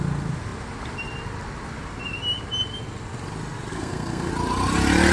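Road vehicles running past with a steady low engine rumble. Near the end one vehicle accelerates past close by, its engine rising in pitch and growing loud.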